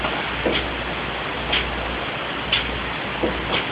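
Near-quiet room tone with faint, regular ticks about once a second.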